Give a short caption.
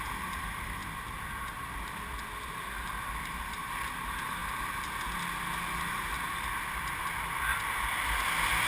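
Steady wind rush on the microphone of a bicycle-mounted action camera while riding along a road, mixed with the engines of passing motorcycles and cars.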